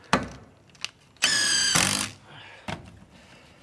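A cordless impact driver runs for just under a second with a steady high whine, driving a screw into a 2x4 wooden block. A sharp knock comes shortly before it and a short click after.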